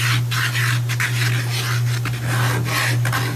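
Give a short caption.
Fine-tip nozzle of a squeeze bottle of glue rubbing and scraping across a plywood board as lines of glue are drawn on, over a steady low hum.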